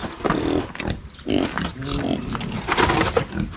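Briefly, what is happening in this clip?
A pig grunting in short, irregular bursts, with its snout down at the ground.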